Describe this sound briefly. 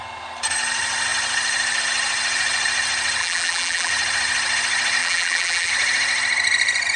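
Benchtop milling machine's spindle motor spinning up with a steady whine.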